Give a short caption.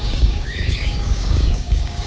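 Zebra finches feeding from a hand, giving many short, scattered calls: quick rising chirps and nasal beeping notes at irregular intervals.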